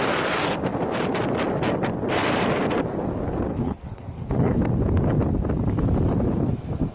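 Wind buffeting the camera microphone on an open mountain chairlift, a loud rough rumble that rises and falls in gusts and drops away briefly about four seconds in.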